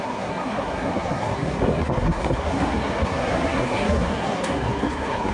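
Subway train running past the platform: a steady rumble with a motor whine that slowly falls in pitch near the end, and a few heavy knocks about one and a half to two and a half seconds in.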